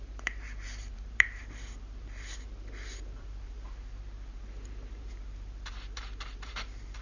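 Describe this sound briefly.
Paintbrush bristles scratching against the inside of a thin plastic cup as paint is brushed on, with a few sharp clicks.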